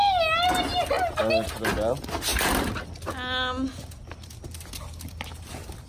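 Excited adult Goldendoodles whining while jumping up: a high whine that rises and falls at the start, a single short harsh bark just before the middle, then a steadier whine about three seconds in.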